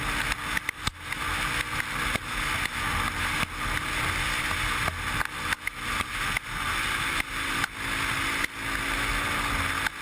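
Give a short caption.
Quad (ATV) engine running under way, its pitch rising and falling with the throttle. Heavy wind buffeting on a helmet-mounted camera and frequent short crackles and knocks from the rough track run through it.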